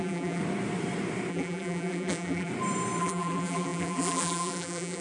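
Automatic car wash tunnel running: a steady mechanical rumble and hiss of its brushes, cloth curtains and water spray working over a car. A faint steady tone sounds for about two seconds in the middle, with a sharp tick or two.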